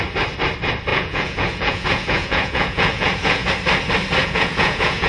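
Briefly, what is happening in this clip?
GMAM-class Garratt steam locomotive working steam.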